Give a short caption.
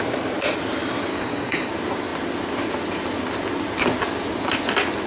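Irregular sharp clicks and snaps of rubber loom bands being hooked over and slipping off the pegs of a plastic bracelet loom, with the plastic hook tapping the pegs. A few snaps are louder than the rest, over a steady low hum.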